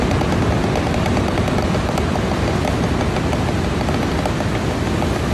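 Wooden drumsticks striking a rubber practice pad in quick, uneven strokes of a rudiment and improvisation warm-up, over a steady low rumble of surf and wind.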